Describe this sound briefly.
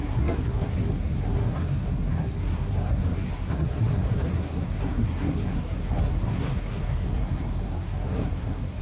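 A small boat under way through choppy water: a steady low engine hum under the rush and splash of waves, with wind buffeting the microphone.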